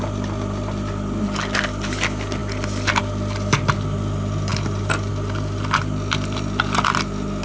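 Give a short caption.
Sewing machine presser feet being handled.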